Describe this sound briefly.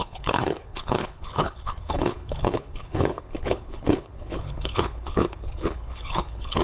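Hard clear ice cubes being bitten and crunched between the teeth, heard close up: a steady, continuous run of sharp crunches as the ice breaks up in the mouth.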